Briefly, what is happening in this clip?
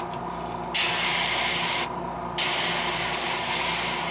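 Airbrush spraying paint with a steady hiss, broken by about a dozen short breaks as the trigger is let off.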